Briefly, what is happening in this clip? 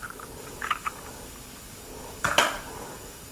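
An eggshell being cracked on the rim of a small bowl: two sharp taps.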